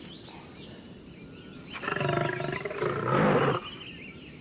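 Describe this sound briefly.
Male African lion growling in several bouts at close range.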